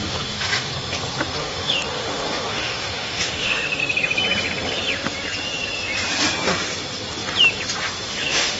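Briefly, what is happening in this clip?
Bush ambience: a steady high insect drone, with a falling, rattling call repeated several times and scattered sharp clicks and snaps.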